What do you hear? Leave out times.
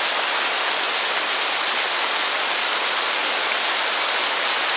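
Steady rain falling, an even hiss.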